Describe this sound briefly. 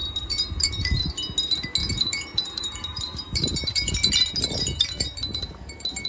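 Many small ceramic furin (Japanese wind chimes) tinkling in the breeze, with irregular, overlapping high clinks and rings.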